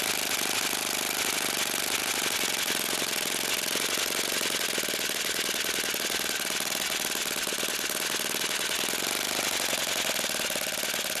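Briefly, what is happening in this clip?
Saito FA-40 four-stroke glow engine swinging an 11x6 propeller, running at full throttle at about 8,200 RPM with a steady high note and prop whir.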